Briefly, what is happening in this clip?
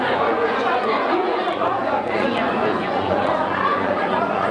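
Steady babble of many people talking at once in a large room, overlapping conversations with no single voice standing out.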